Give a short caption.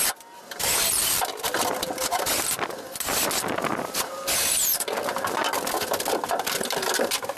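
Wooden boards being carried and handled.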